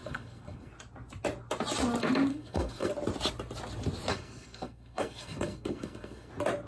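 Small light balls bouncing and tapping on a hardwood floor: a scattered series of sharp taps, the loudest a little under two and a half seconds in. A brief low vocal sound comes about one and a half seconds in.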